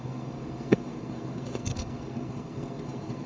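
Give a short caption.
Small metal tools and RC chassis parts being handled on a silicone workbench mat: a few sharp clicks and taps.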